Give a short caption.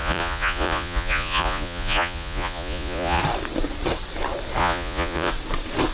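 Close-up biting and chewing of a pink frozen food bar: many irregular, sharp crunches and cracks as pieces are bitten off and chewed.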